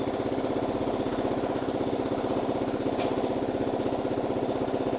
pneumatic drill crushing concrete, making space for a new sidewalk. sputter of a gas generator. (sony d50)
Poznań, Poland, September 2015